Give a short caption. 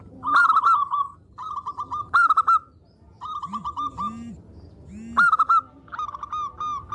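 Zebra dove (perkutut) cooing.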